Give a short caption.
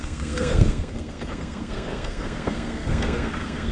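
Mountain bike riding down a rough trail, heard from a chest-mounted camera.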